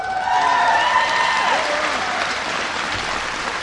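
A large audience of troops applauding, with a few voices cheering in the first couple of seconds. The applause eases off slowly toward the end.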